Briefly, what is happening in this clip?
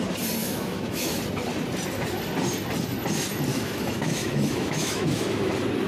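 LHB passenger coaches of the Rajdhani Express running past close by at speed: a steady rumble of steel wheels on rail, with repeated clacks as the wheels cross rail joints.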